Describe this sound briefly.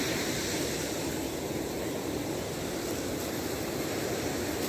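Ocean surf breaking on the shore: a steady rush that slowly swells and eases.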